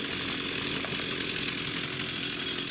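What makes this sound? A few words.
chainsaw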